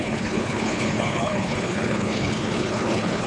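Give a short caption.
Steady hum of idling vehicle engines or machinery with indistinct voices in the background.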